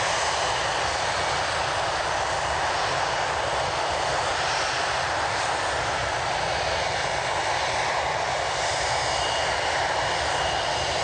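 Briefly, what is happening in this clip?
English Electric Lightning F.6's twin Rolls-Royce Avon turbojets running steadily on a static ground run.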